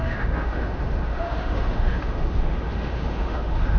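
People's voices talking over a steady low rumble.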